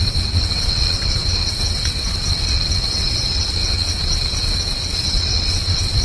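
Night insect chorus: a faint, steady, high-pitched trilling that never breaks, over a low rumble.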